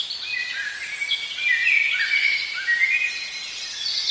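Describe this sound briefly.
Wild birds calling and singing.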